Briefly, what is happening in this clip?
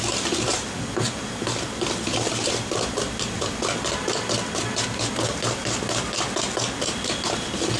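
Wire whisk beating dosa batter in a plastic bowl.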